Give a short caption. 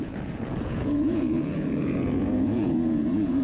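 Sherco dirt bike's engine under hard throttle on a dirt track, its note rising and falling again and again as the rider opens and shuts the throttle.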